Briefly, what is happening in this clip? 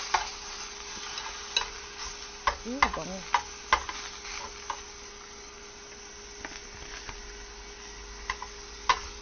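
Pork slices sizzling as they fry in sesame oil in a stainless steel pot. Metal chopsticks click against the pot as the pieces are laid in and moved around.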